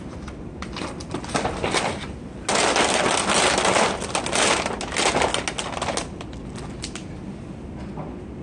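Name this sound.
rustling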